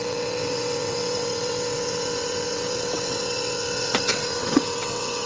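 A compressor running with a steady electrical hum while it pushes petrol through the freezer's refrigerant lines for flushing. A few light clicks are heard between about three and a half and four and a half seconds in.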